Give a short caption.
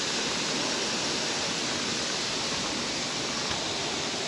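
Steady outdoor background noise, an even hiss with no distinct source.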